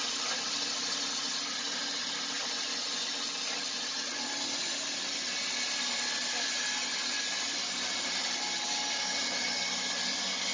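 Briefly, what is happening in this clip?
Wood-Mizer LT15 portable band sawmill running and sawing through a log: a steady motor hum under the hiss of the band blade cutting wood.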